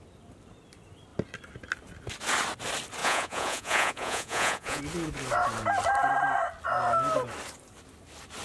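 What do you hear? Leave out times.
Snakehead murrel fish being scaled by hand.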